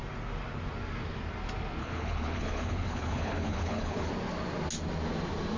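Handheld butane torch burning with a steady hiss, heating a soldered bullet connector to melt the solder so it can come off the wire. A single sharp click about four and a half seconds in.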